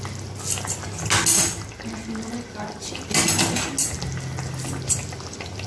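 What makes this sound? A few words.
cooking utensils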